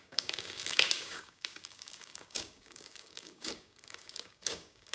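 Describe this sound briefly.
Hands squeezing, folding and stretching a glossy slime packed with small beads, giving runs of crackling, popping squelches.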